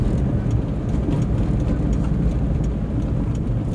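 Steady engine and road noise heard from inside a moving car: a continuous low rumble.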